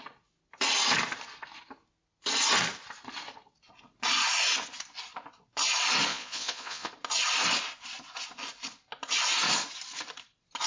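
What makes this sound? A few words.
knife cutting paper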